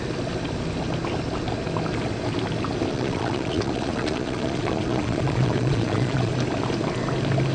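A large pot of chicken and tomato masala bubbling steadily as it cooks on the stove, with a single knock near the end.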